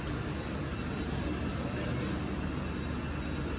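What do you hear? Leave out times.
Steady low background hum and rumble with no distinct events.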